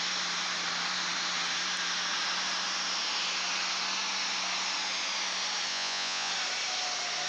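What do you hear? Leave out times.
Super stock pulling tractor's diesel engine running at full throttle under load on a pull, loud and steady.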